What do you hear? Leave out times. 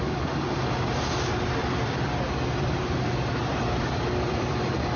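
BNSF double-stack intermodal freight train rolling past on the adjacent track: a loud, steady rumble of wheels on rail and container cars. A standing Metra diesel commuter locomotive's engine runs steadily underneath.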